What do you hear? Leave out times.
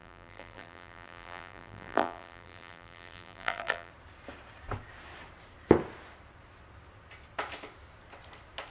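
Hand screwdriver driving metal posts into a white flat-pack desk panel: irregular small clicks and taps of the tip and handle as the screwdriver is turned and regripped.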